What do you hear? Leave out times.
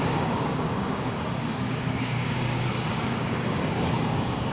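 Steady roadside traffic noise, with vehicle engines running.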